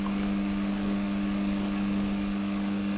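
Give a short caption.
A steady, low electrical hum of two constant tones, with a faint hiss behind it.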